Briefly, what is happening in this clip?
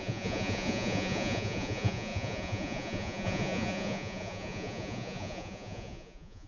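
Muddy floodwater rushing and pouring over a broken causeway.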